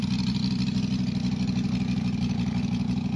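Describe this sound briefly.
Engine and propeller of a large radio-controlled scale model of a Mitsubishi A6M Zero running at high revs, with a loud, steady drone.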